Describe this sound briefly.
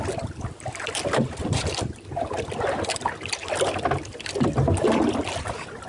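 Sea water slapping against the hull of a small outrigger boat, with irregular knocks and splashes and wind on the microphone.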